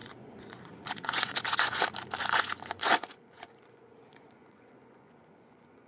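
Foil trading-card pack wrapper crinkling and tearing open, loud for about two seconds, then a few faint clicks as the cards are handled.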